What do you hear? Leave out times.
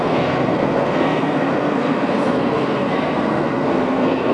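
Moscow Metro subway train running between stations, heard from inside the car.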